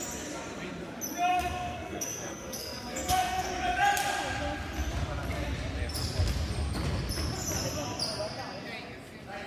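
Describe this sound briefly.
A futsal ball being kicked and bouncing on a wooden sports-hall floor, the knocks coming irregularly throughout and echoing in the large hall, with voices calling out over the play.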